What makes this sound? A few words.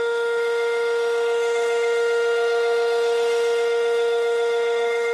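siren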